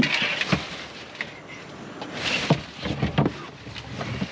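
A dead caiman being hauled out of a plastic cooler: a string of knocks and scrapes as its body bumps and slides against the cooler's sides.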